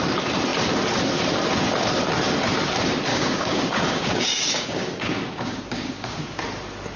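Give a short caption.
Many hands thumping on wooden desks in rapid, overlapping knocks: parliamentarians applauding in the Indian way by desk-thumping.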